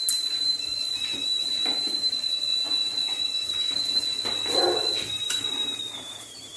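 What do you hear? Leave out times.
Steam whistling through the vent in the lid of a stainless-steel idli steamer on a gas burner.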